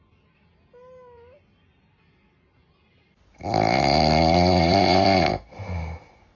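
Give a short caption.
Loud snoring.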